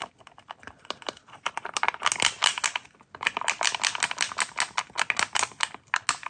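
Metal dotting tool stirring epoxy resin in a small plastic mixing cup, clicking rapidly against the cup wall as white is blended into blue resin. The clicking comes several times a second, starting about one and a half seconds in, with a short break midway.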